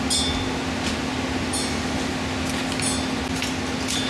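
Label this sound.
wire handling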